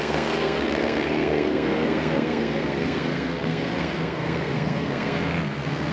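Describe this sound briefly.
Four racing quad bikes' engines running hard together on a dirt speedway track, a continuous loud engine din whose pitch keeps rising and falling as the riders throttle on and off.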